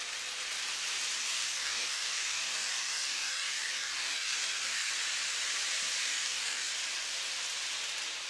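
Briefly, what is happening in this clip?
Model railroad freight train running on the layout track: a steady hiss of rolling wheels and motor that swells as the train passes close and eases as it moves off around the curve.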